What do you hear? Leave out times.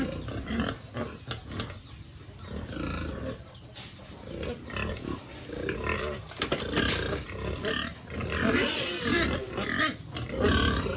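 Hungry pigs in pens squealing and screaming almost without pause, many loud overlapping calls mixed with grunts, with a few sharp knocks among them.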